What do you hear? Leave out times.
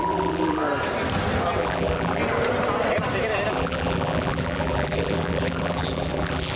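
A basketball bouncing on a hardwood gym floor during play, with scattered knocks throughout, over a steady din of indistinct voices.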